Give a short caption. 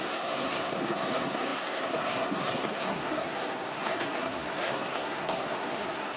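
Wood-Mizer LT70 portable band sawmill running steadily.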